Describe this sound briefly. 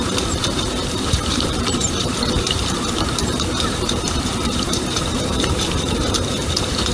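Small waves lapping and trickling against a kayak hull, with many small drips and splashes, over a steady low rumble.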